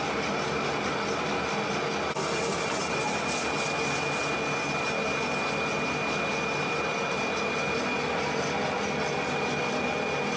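Manual lathe facing a large metal disc under coolant: the tool scrapes steadily through the metal over the machine's running noise, with a thin high whine from the cut for most of the time. The sound fades near the end as the lathe winds down.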